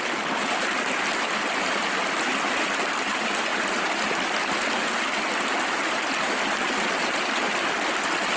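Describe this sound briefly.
Creek water running over nearby waterfalls: a steady, even rush of water with no breaks or distinct splashes.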